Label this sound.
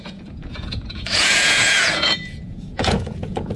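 drill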